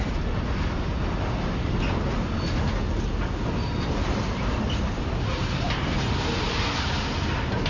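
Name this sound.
freight train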